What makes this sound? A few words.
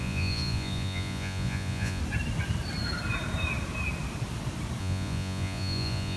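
wild turkey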